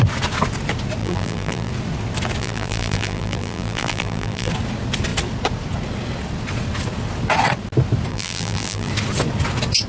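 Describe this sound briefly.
Occasional sharp knocks and clicks from an electric crepe pan being handled and set down on a wooden board, over a steady low hum.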